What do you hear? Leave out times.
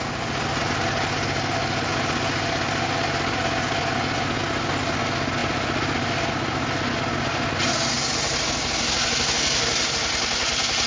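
Engine-driven table circular saw running steadily while its blade rips weru wood lengthwise into boards.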